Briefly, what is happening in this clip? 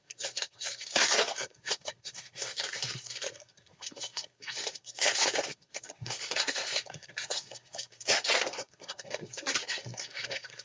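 Foil trading-card pack wrappers being torn open and crinkled by hand, with cards sliding and shuffling between, in irregular rustling bursts.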